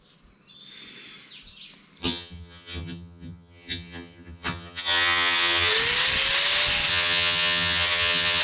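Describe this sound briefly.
A few handling clicks and knocks.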